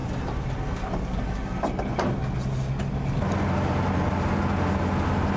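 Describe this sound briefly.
1959 Volkswagen panel van's engine running at road speed, heard from the cab.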